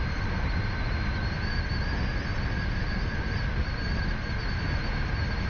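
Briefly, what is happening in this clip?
Hankyu 7000-series electric train running along the line, heard from just behind the driver's cab: a steady rumble of wheels on the rails with a constant high ringing tone over it.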